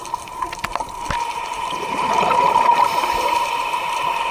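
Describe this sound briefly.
Underwater sound of scuba breathing through a regulator.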